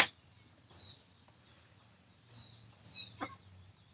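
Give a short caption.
Diana Outlaw Gen2 .177 air rifle firing.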